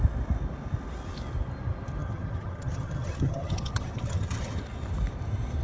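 1:18 scale Eazy RC Patriot LC80 rock crawler creeping over sandstone. Its small electric motor and gears give a faint steady whine, with scattered clicks and crackles of tyres and grit on the rock, thickest in the middle.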